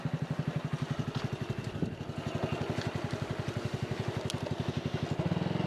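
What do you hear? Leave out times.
Motorcycle engine running at low revs as the bike rolls slowly, with a fast, even beat of firing pulses.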